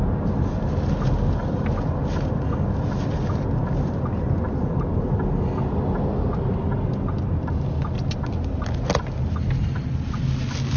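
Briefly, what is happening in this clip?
Car cabin noise while driving: a steady low rumble of engine and road.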